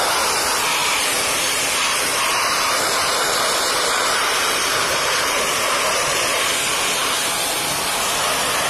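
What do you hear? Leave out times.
Pressure washer wand spraying a high-pressure jet of water into a car engine bay, a loud steady hiss of spray rinsing off degreaser.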